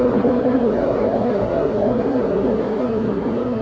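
A large suspended gong ringing on after a strike, several steady tones slowly dying away.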